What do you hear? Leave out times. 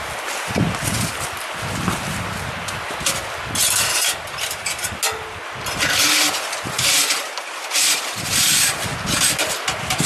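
A chimney brush scraped back and forth inside a section of metal stovepipe, sweeping out ash that an earlier burn has loosened.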